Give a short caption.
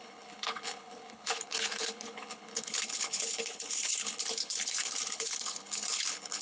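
Scattered light plastic clicks and taps as small Ranger Archival Ink mini pad cases are opened and shut and a clear acrylic stamp block is pressed onto the pads and cardstock on a wooden table.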